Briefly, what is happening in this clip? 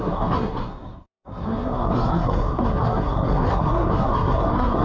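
Durango & Silverton narrow-gauge train rolling along the track: a steady rumble of wheels on rail.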